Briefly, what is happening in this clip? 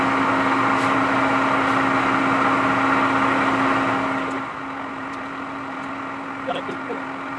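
Geared-head drill press running steadily with a carbide cutter grinding into a broken hardened dowel pin in a camshaft's end.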